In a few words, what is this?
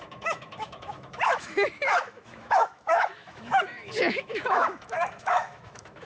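dog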